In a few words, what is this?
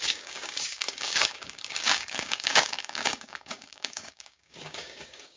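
foil wrapper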